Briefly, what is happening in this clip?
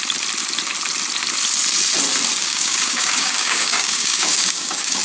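Food frying in a hot pan on a very hot grill.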